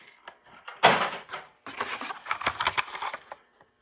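Hot Wheels blister-pack cards being handled: plastic bubbles crinkling and card stock rustling, with a run of clicks and clacks. It is loudest about a second in and stops shortly before the end.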